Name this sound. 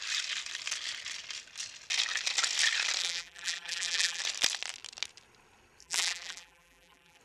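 water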